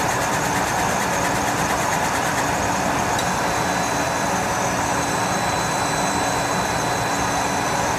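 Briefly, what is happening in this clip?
Laser cutter at work cutting plywood: a steady, even machine hum and air rush from its running fans and air assist.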